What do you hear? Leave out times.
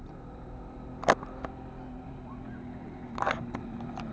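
1972 Kawasaki H2's 750 cc two-stroke triple engine, first heard faintly far off, rising in pitch through several gear changes.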